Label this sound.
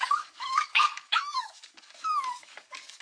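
puppy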